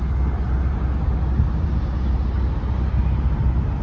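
Nordhavn 43 trawler's diesel engine running, a steady low rumble heard from on deck.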